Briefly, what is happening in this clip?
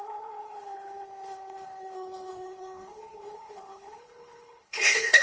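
Domestic cat wailing.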